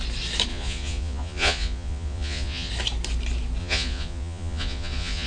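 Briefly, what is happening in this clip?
Pages of an album photo book being turned by hand.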